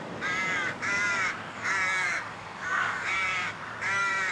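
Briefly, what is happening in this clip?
Rooks at a rookery cawing, several birds calling harsh, repeated caws in quick succession, some overlapping.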